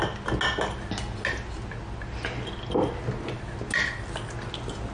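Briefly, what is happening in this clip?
Glass pint canning jars and a stainless steel bowl clinking and knocking as roasted, peeled green peppers are packed into the jars by hand: irregular light knocks, some with a short glassy ring.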